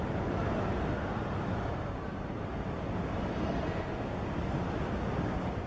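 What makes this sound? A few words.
wind and rain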